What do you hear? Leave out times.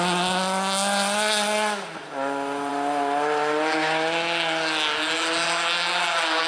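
Citroën C2 rally car's engine revving hard as the car passes at speed.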